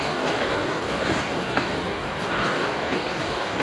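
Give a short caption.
Freight train tank cars rolling slowly past: a steady rumble of steel wheels on the rails with scattered sharp clacks and bangs.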